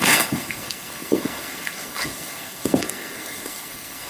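Wooden toy train track pieces knocking together as they are handled: a few separate light clacks, the loudest just after the start.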